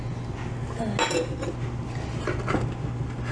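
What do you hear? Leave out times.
Metal measuring cup clinking against metal kitchenware.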